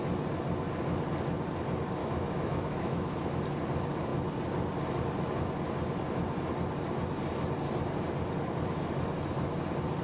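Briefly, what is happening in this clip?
Steady low drone of a ship's diesel engine, with a haze of wind and water noise over it.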